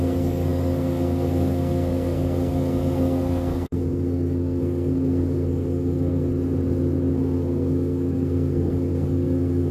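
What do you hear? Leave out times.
Boat's outboard motor running at a steady speed under way.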